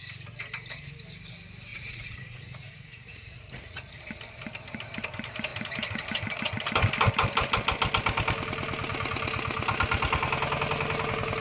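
Mitsubishi D7 single-cylinder diesel engine being hand-cranked, the cranking strokes quickening until it fires about six and a half seconds in and runs on with an even beat. It starts readily on the crank, and its running note is sound, with no smoke.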